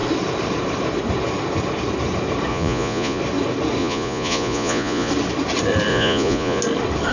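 Small metallic clicks and ticks of a hex key and steel bolts being worked in a plastic 3D-printed part, a few at a time, over a steady background hiss. A couple of short faint tones sound near the end.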